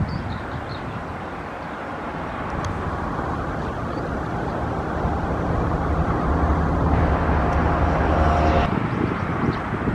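Engine noise of a passing motor vehicle, a steady hum that swells over several seconds and breaks off abruptly near the end, over outdoor background noise.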